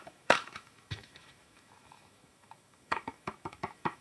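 Thin clear plastic cup crinkling and clicking as it is handled and tipped over a plastic tub: two separate clicks in the first second or so, then a quick run of crackles near the end.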